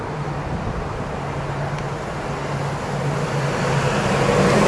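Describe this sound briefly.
A train passing close by.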